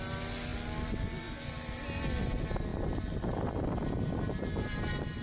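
OS model engine of a radio-controlled P-51 Mustang running steadily in flight overhead, its buzzing drone sliding slightly down in pitch as it passes. From about one and a half seconds in, a loud low rumble covers it.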